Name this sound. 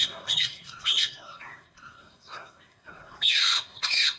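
parakeet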